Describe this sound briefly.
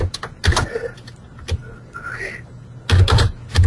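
Typing on a computer keyboard.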